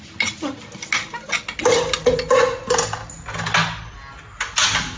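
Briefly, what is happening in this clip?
Metal ladle scraping and clinking against the sides and bottom of a stainless steel pot while stirring a thick spice paste.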